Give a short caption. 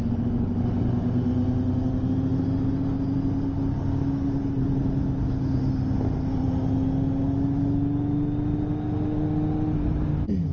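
Kawasaki Z800's inline-four engine running at steady riding revs, heard from the rider's seat over road and wind noise.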